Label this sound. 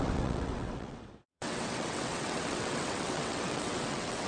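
water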